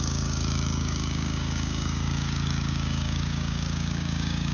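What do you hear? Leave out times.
Engine of a Barreto compact tracked trencher running steadily as it digs a trench.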